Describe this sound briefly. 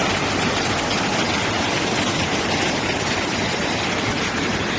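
Steady rushing of flowing water, a dense even hiss like a swollen stream.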